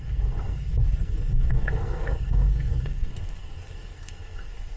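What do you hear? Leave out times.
Muffled low rumble of moving water picked up by an underwater camera's microphone.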